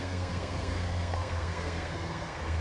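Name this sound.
boat engine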